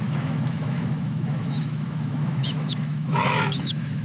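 A short, loud wild animal call, about half a second long, about three seconds in, over a steady low hum, with small birds chirping briefly now and then.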